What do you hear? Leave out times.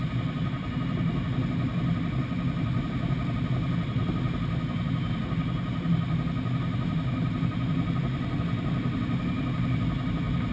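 Single Astir 77 glider on a winch launch, heard from inside the cockpit.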